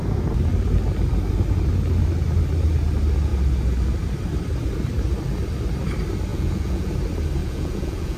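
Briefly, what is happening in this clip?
Porsche's engine and road noise heard inside the cabin while driving.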